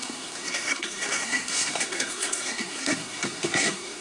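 Hand carving gouge slicing chips from a wood blank: a run of short, faint scraping cuts, with a few louder strokes near the end.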